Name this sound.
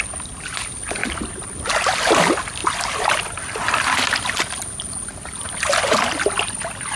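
water splashing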